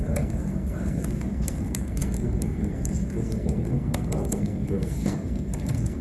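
Scattered light clicks of keyboard typing over a steady low room hum.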